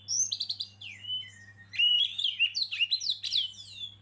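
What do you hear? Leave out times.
Oriental magpie-robin (kacer) singing energetically.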